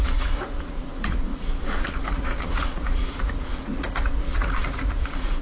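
Computer keyboard being typed on: an irregular run of light key clicks.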